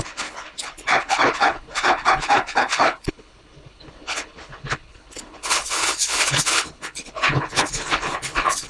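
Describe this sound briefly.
Small metal construction-kit parts clinking and rattling as they are picked through and handled on a wooden table.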